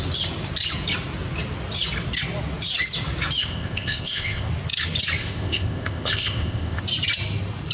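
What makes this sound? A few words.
monkey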